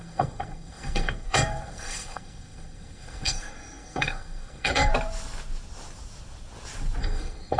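Steel four-way cross lug wrench clinking against the wheel nuts as it is fitted and turned: several sharp metallic clinks, some ringing briefly, the loudest about one and a half seconds in.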